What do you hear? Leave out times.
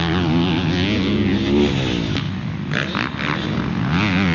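Motocross bike engines revving hard on the track, pitch climbing and dropping again and again as the riders work the throttle and shift, with more than one bike heard at times.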